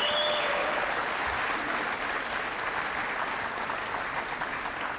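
Audience applauding steadily, a dense patter of many hands clapping that eases slightly near the end.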